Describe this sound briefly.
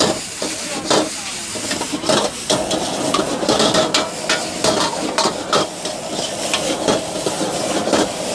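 Metal ladle scraping and clanking against a steel wok in quick, irregular strokes while noodles are stir-fried, over a steady sizzle of the food frying in hot oil.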